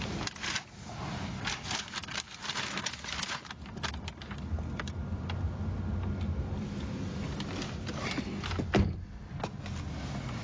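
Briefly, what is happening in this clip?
Clicks, knocks and rustles of handling inside a car cabin over a low steady hum.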